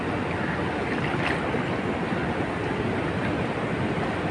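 Steady rushing of shallow river water, even throughout, with a faint light tap about one and a half seconds in.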